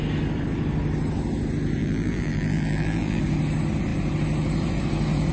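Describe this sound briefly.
Diesel engine of a tipper dump truck running steadily with a deep hum while its raised body tips out gravel.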